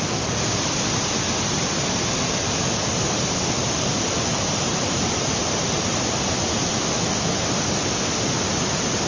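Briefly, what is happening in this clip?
A steady, even rushing noise at a constant level.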